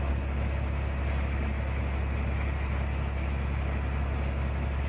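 John Deere 8400 tractor engine running steadily under load, heard from inside its cab as a deep, even drone, with a John Deere 9870 combine harvesting corn alongside.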